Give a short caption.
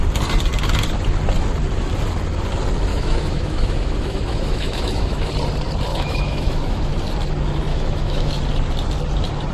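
City street noise while walking.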